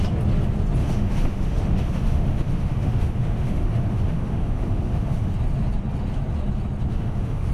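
Steady low rumble of a TNSTC express bus's engine and running gear, heard from inside the passenger cabin, with a few light clicks and rattles.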